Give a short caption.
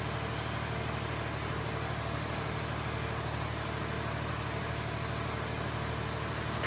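Hydraulic power unit of a scrap car-shell baler and its grab-loader arm running steadily with a low hum.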